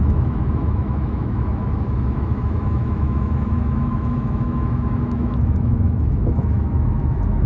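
Steady low road and engine rumble inside a car's cabin cruising at freeway speed.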